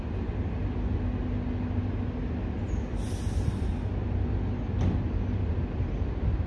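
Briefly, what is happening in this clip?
Electric suburban trains standing at a platform with a steady low hum and two short bursts of high hiss.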